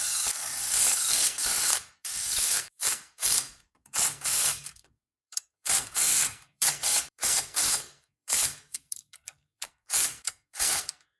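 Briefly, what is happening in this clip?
Cordless drill driving in the oil pan bolts on an 8 hp Tecumseh engine, its motor whining up and down in repeated bursts.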